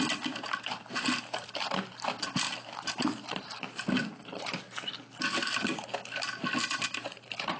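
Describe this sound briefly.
Dog eating dry kibble very fast from a stainless steel bowl: rapid, irregular clicking and clattering of kibble against the ringing metal bowl, mixed with crunching.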